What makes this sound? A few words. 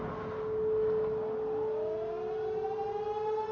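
siren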